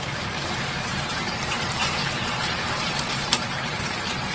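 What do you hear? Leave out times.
Spicy octopus and cabbage stir-fry sizzling in a frying pan, a steady hiss.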